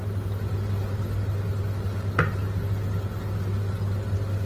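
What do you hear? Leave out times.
Mutton kofta masala simmering in a pot, sizzling and bubbling softly now that its water has cooked off and the oil has risen to the top.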